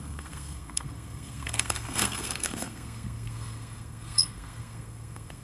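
Soft rustling and crinkling as a pinch of brown seal fur dubbing is pulled out and handled, with one sharp little click about four and a half seconds in.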